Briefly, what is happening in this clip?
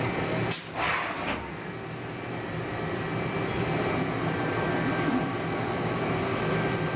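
Mori Seiki NH5000 horizontal machining center going through an automatic tool change.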